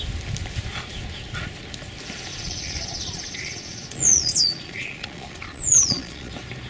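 Two short, very high-pitched animal calls, each falling sharply in pitch, about three and a half and five and a half seconds in, after a rapid high trill a little earlier.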